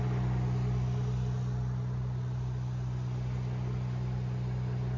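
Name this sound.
truck engine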